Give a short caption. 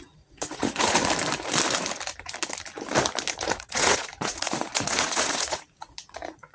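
Plastic snack and candy wrappers crinkling and rustling as hands handle and unpack them, in irregular bursts with a couple of short pauses.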